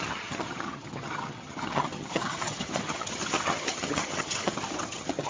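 Hoofbeats of a horse cantering on a sandy track strewn with fallen leaves, a quick run of dull thuds.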